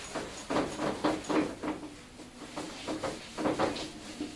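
Whiteboard eraser wiping across a whiteboard in quick repeated strokes, about two or three a second, with a short lull in the middle.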